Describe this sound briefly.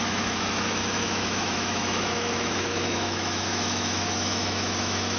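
Allis-Chalmers 3500 426 cubic-inch six-cylinder diesel engine running steadily on a bench test.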